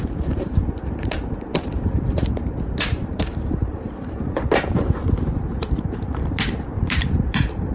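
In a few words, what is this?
action figure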